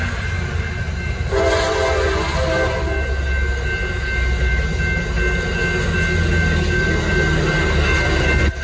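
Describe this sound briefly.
Railroad crossing bell ringing steadily while an approaching Amtrak San Joaquins passenger train sounds its horn in four blasts for the grade crossing, with the train's rumble growing louder through the horn sequence.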